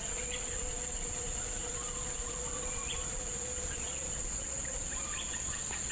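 Steady high-pitched insect drone, with scattered short bird chirps that turn into a quick run of repeated chirps near the end, and a single faint click about five and a half seconds in.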